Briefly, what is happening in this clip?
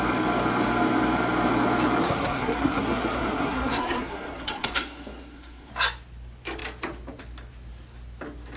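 Metal lathe running with the spindle in low range at about 115 rpm.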